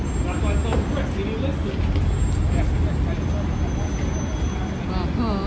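Steady low rumble of city street traffic, with scattered voices from people on the sidewalk and one voice calling out near the end.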